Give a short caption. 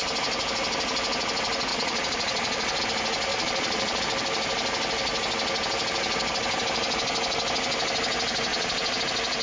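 DOALL 2613-2 vertical band saw's drive running steadily at top speed in low range: the electric motor, V-belts and variable-speed pulleys turning with an even whir and several fixed tones.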